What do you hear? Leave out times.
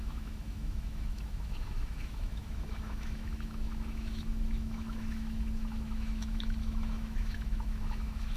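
Kayak paddling on open water: light splashes and drips from the paddle blades come as small scattered ticks over a steady low rumble.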